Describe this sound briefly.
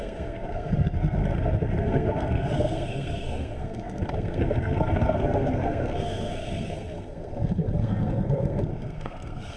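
Underwater sound of scuba breathing.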